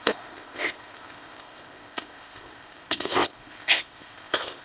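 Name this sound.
stir-frying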